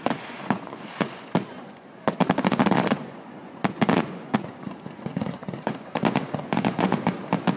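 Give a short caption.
Fireworks display going off.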